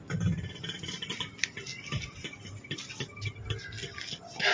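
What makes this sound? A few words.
motorcycle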